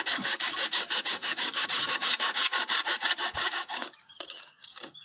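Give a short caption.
Hacksaw blade cutting through a white plastic water pipe in quick back-and-forth strokes.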